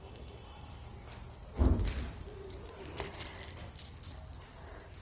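Small metallic clicks and jingling from a dangling earring as it is fastened into the ear, with a louder dull thump about two seconds in.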